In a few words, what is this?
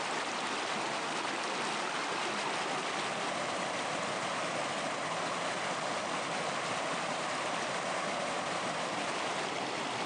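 stream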